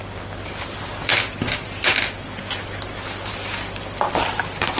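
Small sharp metal clicks from a bow charm's lobster clasp and dangling metal charms as the clasp is opened and hooked onto a pouch loop. There are three clicks around the middle and a few softer ones near the end.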